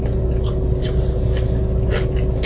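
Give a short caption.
A person chewing crunchy tortilla chips with dip.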